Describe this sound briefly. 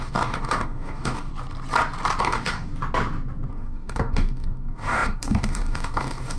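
Clear plastic card sleeves and packaging being handled, crinkling and rustling in irregular bursts with a few sharp clicks.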